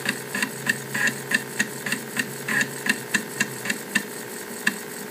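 Amiga 1200 3.5" floppy drive reading a boot disk: its read/write head stepping from track to track in short, even clicks, about four a second, while the system loads Workbench from the disk.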